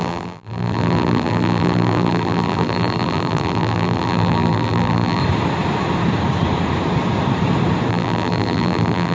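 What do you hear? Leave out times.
Coach buses' diesel engines running as the buses move slowly, a steady engine hum.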